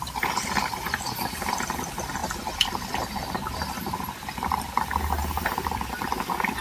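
Several glass dab rigs bubbling faintly as the water in them is drawn through, a steady gurgle made of many small rapid pops.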